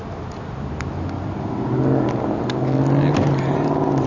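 An SUV's engine running as it drives up close, growing louder over the second half. A sharp click a little after three seconds in is the loudest sound, with a few faint clicks earlier.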